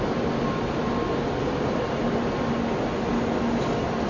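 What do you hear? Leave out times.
A Tokaido Shinkansen train pulling out of the platform: a steady rumble with a faint electric hum that comes and goes.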